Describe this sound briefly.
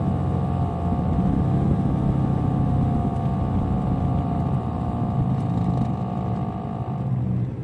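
Cabin sound of a 2007 MCI D4500CL coach's Caterpillar C13 diesel engine pulling the bus along.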